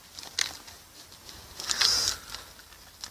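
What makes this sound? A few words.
pomegranate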